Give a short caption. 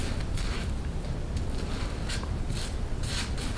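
Brush scrubbing liquid epoxy onto a plywood joint.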